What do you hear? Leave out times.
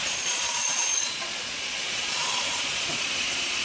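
Automatic two-head cutting and drilling machine for wood running through its cycle, sawing timber over a steady hiss.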